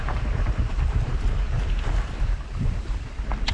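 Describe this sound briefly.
Wind buffeting the bike-mounted camera's microphone, with a steady low rumble. Over it, the rattle and small knocks of a mountain bike rolling over a dirt singletrack.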